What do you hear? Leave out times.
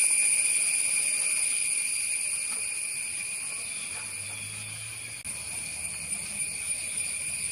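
Steady, high-pitched drone of a forest insect chorus, jumping in loudness a few times.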